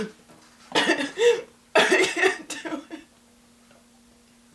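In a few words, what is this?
cough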